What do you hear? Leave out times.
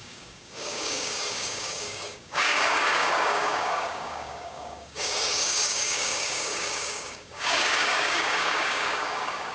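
Deep, forceful Wim Hof method breathing.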